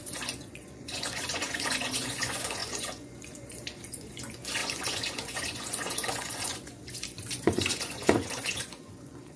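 Water running from a kitchen tap in two spells of a couple of seconds each. Then two sharp knocks, a little over half a second apart, as a plastic food container is set down on the counter.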